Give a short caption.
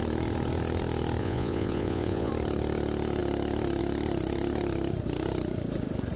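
DuroMax XP7HPE 212cc single-cylinder four-stroke engine on a mini bike running slowly with distinct, even firing beats.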